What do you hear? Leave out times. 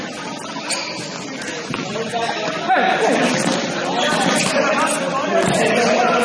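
Futsal ball being kicked and passed on a wooden gym court.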